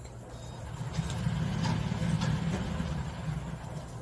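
A low rumble swells up about a second in and dies away near the end, over a few faint crunches of a cat chewing dry kibble.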